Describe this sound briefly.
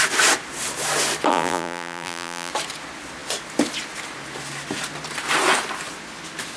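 A large sheet of leather being handled: rustling and flapping as it is unrolled and spread flat on a cutting mat.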